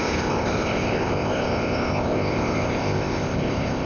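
Model diesel locomotive and hopper wagons running steadily along a model railway layout, over a continuous hum of background noise.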